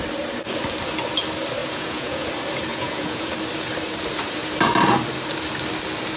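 Chicken and mixed vegetables sizzling steadily in a frying pan. About five seconds in, a loud double clatter against the pan.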